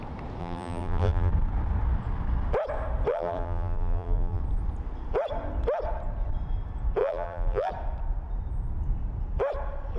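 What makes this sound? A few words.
dog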